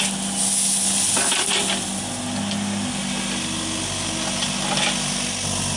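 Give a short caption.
Kubota U35-4 mini excavator's diesel engine running steadily under hydraulic load, its hum stepping slightly in pitch as the digging arm works.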